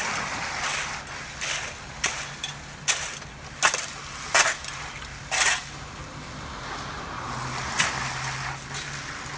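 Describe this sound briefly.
Wet concrete being worked with shovels and hand tools.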